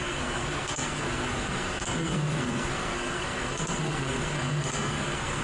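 Four single computer-mouse clicks, one to two seconds apart, over a faint steady hiss and low hum.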